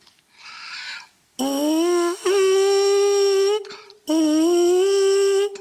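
A brass mouthpiece buzzed on its own, without the euphonium. After a short breath, the buzz slides up into a held high note, breaks off briefly, then comes back for a second held note at about the same pitch. It is a high-register exercise on the opening notes of a high passage.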